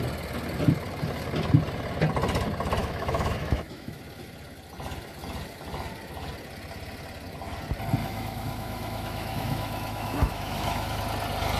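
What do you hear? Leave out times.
Eicher 485 tractor's three-cylinder diesel engine working under load as it pulls a loaded trolley over rough ground.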